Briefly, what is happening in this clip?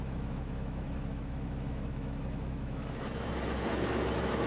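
Old Ford garbage truck with a Loadmaster rear-loader body, its engine running steadily as it drives and manoeuvres.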